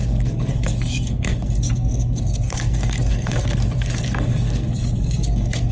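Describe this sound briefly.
Hands crushing and crumbling blocks of dyed gym chalk: soft, crumbly crunching broken by frequent sharp cracks and snaps as pieces break, over a steady low hum.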